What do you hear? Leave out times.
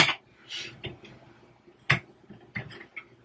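China saucers and teacups clinking against each other as they are handled and set down.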